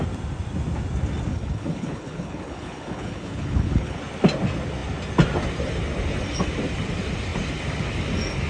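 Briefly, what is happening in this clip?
Heritage railway carriage rolling slowly over points and rail joints.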